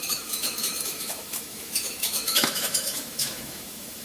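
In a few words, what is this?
cockatiel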